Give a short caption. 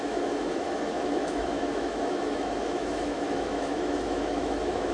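Leafy green vegetables being picked by hand, with soft rustling and a couple of faint snaps of stems breaking, over a steady background hum.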